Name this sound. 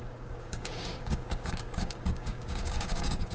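lock pick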